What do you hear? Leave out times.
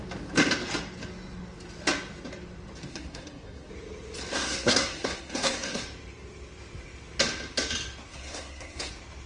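Stainless-steel parts of a box-type domestic flour mill clinking and clattering as the outlet tray and steel flour container are handled.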